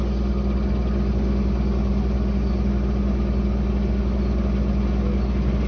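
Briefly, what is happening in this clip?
Fishing vessel's engine running steadily: a loud, constant deep hum that does not change.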